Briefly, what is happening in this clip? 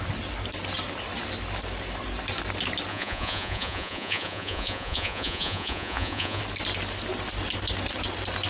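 Battered sweet potato and pumpkin slices deep-frying in hot oil.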